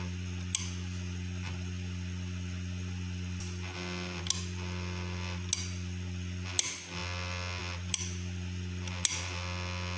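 Ender 3 hotend fan, fitted with a weighted ballast cap, running with a steady hum. Single sharp clicks come about six times as the bed-leveling knob is turned one tooth at a time (0.01 mm each). A buzz comes and goes a few times while the vibrating nozzle touches the bed and goes quiet when it doesn't. Near the end the fan winds down with a falling hum.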